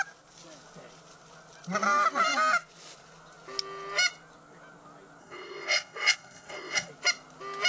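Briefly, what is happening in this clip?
Geese honking.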